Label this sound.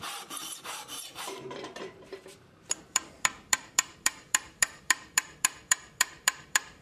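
chisel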